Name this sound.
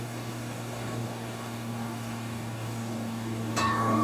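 turboprop aircraft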